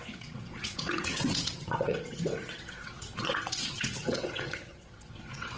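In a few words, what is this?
water splashing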